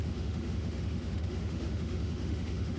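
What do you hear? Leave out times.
Spartan Executive's nine-cylinder Pratt & Whitney R-985 Wasp Junior radial engine running steadily on the ground with the propeller turning.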